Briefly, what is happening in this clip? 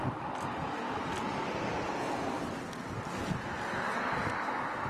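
Gusty wind blowing across the microphone: a steady rushing noise with irregular low rumbling buffets.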